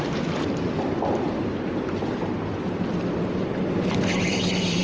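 Steady wind and water noise on the microphone, with a low steady hum joining about three seconds in. About four seconds in, a fishing reel starts winding in quickly as a hooked fish is fought on a bent rod.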